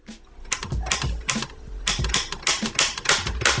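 Typewriter keys being struck, a run of sharp, uneven clacks about three a second.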